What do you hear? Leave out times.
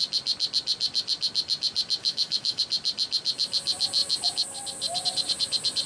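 Blue jeans poison dart frog (Oophaga pumilio) calling.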